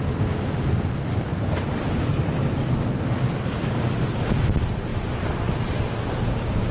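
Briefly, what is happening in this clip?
Cigarette 42' Huntress powerboat running at speed on quad Mercury 400 outboards, engine hum under the rush of water and spray off the hull, with wind buffeting the microphone.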